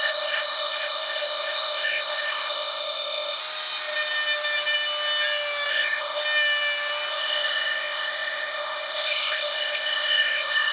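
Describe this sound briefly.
Electric router motor whining at a steady high pitch as it cuts a relief carving into a wooden panel.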